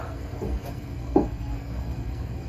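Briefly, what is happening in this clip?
Harbor Breeze Cedar Shoals ceiling fan running with a steady low hum.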